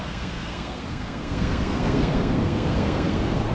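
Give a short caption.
Ocean surf breaking and washing up the sand, with wind buffeting the microphone.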